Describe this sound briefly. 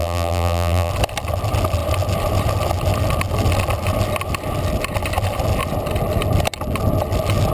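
Continuous rush of wind over the camera microphone mixed with the rumble of mountain bike tyres running fast over a dirt singletrack.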